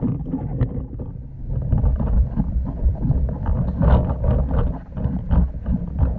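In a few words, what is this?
wind noise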